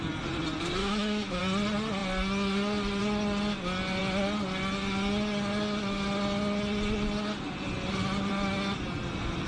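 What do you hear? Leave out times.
Dirt bike engine running under way.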